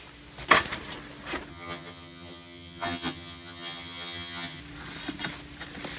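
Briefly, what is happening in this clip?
Steel pry bar knocking and scraping against a boulder split by expansive demolition grout as it is levered in the crack.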